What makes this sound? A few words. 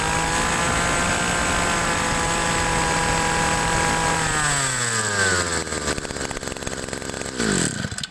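brush cutter engine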